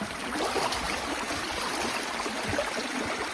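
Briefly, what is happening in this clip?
Water rushing steadily through the breach in an old beaver dam as the dammed canal drains.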